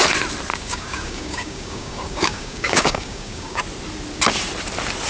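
Camera gear being handled: a padded lens wrap rustles as it is opened, then a large-format lens and its plastic caps give a handful of separate sharp clicks and taps. Wind starts rumbling on the microphone near the end.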